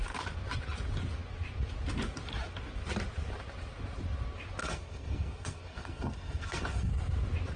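Handling noise: light clicks, taps and rustles as gloved hands move the plastic magnifier panel in its wooden stand and the paper card behind it, about half a dozen distinct clicks over a low rumble.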